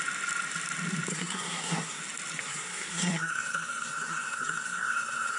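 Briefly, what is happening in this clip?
Underwater sound picked up through the water by a diving camera: a steady high-pitched hum over a faint hiss.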